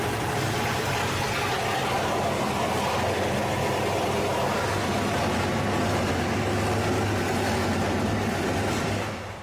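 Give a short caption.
Built 502 cubic-inch big-block Chevrolet V8 crate engine idling steadily.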